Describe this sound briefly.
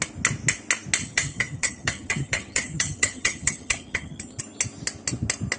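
Stick-welding arc crackling steadily as a stainless-steel electrode builds up weld on a motorcycle kick-start lever.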